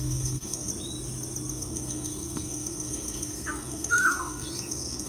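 Birds calling: a few sharp calls that sweep down in pitch, loudest about four seconds in. Under them runs an insect's steady, rapidly pulsing high chirr.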